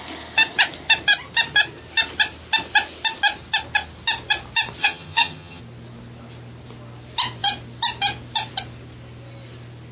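A squeaky plush dog toy squeezed by hand: a quick run of short, identical squeaks, about four a second for nearly five seconds, then after a pause a shorter burst of five more.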